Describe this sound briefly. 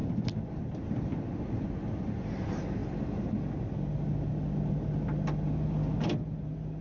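Truck engine running steadily with road noise, heard inside the cab while cruising along the highway. A few brief knocks come through.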